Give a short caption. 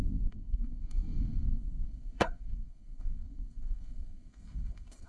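Wind buffeting the camera microphone as a loud, uneven low rumble.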